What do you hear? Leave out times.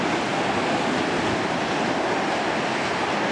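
Steady, even rush of seawater pushed along the hull of a surfaced submarine under way, mixed with wind.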